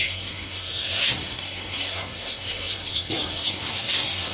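Small birds chirping in quick, high gliding notes, with two sharp knocks about three seconds apart.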